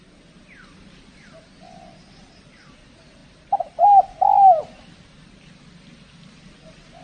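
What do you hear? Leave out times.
Spotted doves cooing.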